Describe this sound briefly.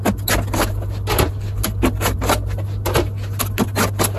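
Server chassis parts being handled: many irregular clicks and clacks of latches and metal parts as modules are unlatched and pulled from the bays, with a couple of longer sliding scrapes, over a steady low hum.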